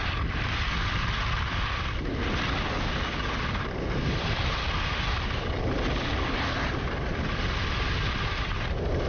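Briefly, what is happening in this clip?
Skis scraping and carving over groomed snow at speed, with wind rushing loudly on the microphone.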